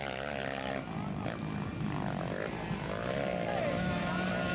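Several motocross bikes running on the track, their engine notes wavering and rising and falling in pitch as the riders work the throttle.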